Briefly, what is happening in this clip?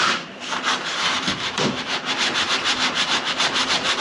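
Scattered sharp clicks and snaps as adhesive backing paper is peeled and a plastic window louver is handled against van glass.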